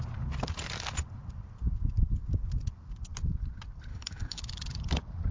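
Hand-handling sounds: a small clear plastic parts bag and a soft motorcycle bag's fabric and fittings rustle and crinkle. There are two bursts of rustling, about half a second in and again near the end, among scattered clicks and light knocks.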